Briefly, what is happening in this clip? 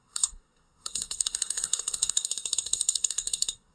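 Computer mouse clicking rapidly, many sharp light clicks in quick runs with short pauses between.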